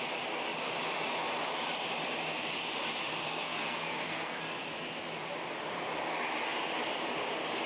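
ATR 42-600's twin PW127-series turboprop engines running at taxi power: a steady propeller drone with a low hum and a higher whine, swelling a little twice.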